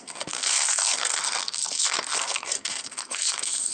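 Clear plastic packaging sleeve of a pencil board crinkling and crackling as it is handled, with many small dense crackles.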